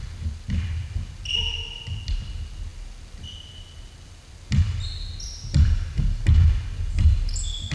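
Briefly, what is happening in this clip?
A basketball bounced on a hardwood gym floor in a large gym.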